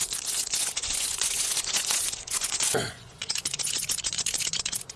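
Clear plastic packaging crinkling and tearing as it is pulled off a Subaru touch-up paint pen. The crackling is dense for about three seconds, then stops, leaving a few lighter clicks.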